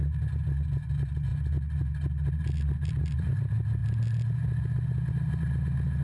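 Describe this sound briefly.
Drag car's engine running steadily under light load while being driven, heard loud inside the stripped cabin as a constant low drone.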